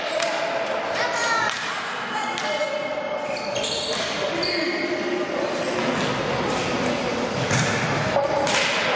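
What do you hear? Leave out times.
Indoor field hockey play in a reverberant sports hall: players shouting and calling to each other, with repeated sharp clacks of sticks hitting the ball and the ball striking the side boards, amid footsteps on the wooden floor.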